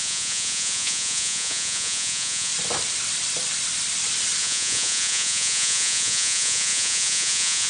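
Chopped red onions sizzling in hot oil in a stainless steel pan, a steady hiss that grows a little louder in the second half as a wooden spatula stirs them.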